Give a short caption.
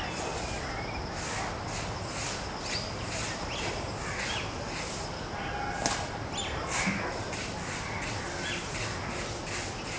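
Garden birdsong ambience: crows cawing and small birds chirping over a steady hiss.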